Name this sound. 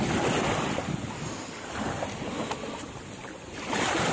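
ocean waves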